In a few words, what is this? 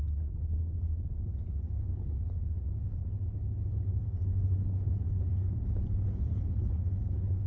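vehicle engine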